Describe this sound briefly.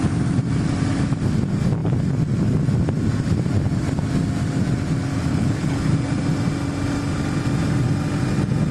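BMW GS motorcycle engine running while riding.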